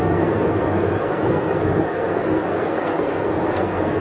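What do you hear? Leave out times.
Steady road and engine noise heard from inside a car cruising along a highway, with tyre and wind noise and no change in pace.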